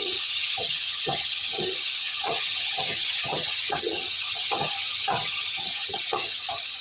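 Cucumber and baby corn stir-frying in a sauce in a frying pan: a steady sizzle, with a wooden spatula scraping and knocking against the pan about twice a second.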